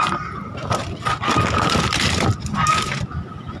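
Broken brick pieces clattering and scraping against each other and the woven plastic of a planter bag as they are handled, in irregular knocks with a denser scraping stretch about two seconds in. It cuts off abruptly just before the end.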